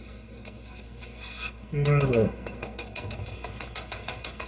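A brief murmur from a man's voice about two seconds in, then a quick run of light clicks, several a second, from a spoon tapping against a container as baking powder is measured out for cookie dough.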